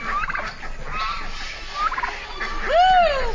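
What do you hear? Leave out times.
Farmyard poultry calling, with short turkey gobbles among other fowl calls scattered through.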